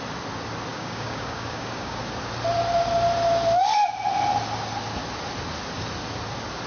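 Whistle of a saddle-tank industrial steam locomotive blown once, held for about a second and a half, its pitch rising slightly just before it cuts off.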